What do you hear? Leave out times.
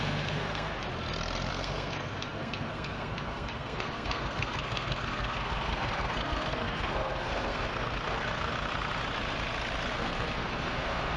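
A line of antique farm tractors driving past one after another, their engines running steadily. The engine note shifts and swells as each tractor comes by.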